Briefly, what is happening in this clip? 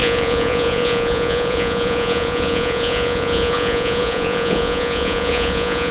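Reef aquarium's water pumps running, with water circulating and a steady hum.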